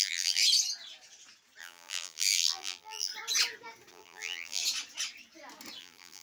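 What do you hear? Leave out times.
A group of sun conures calling.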